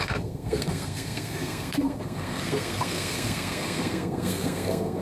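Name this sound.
handling noise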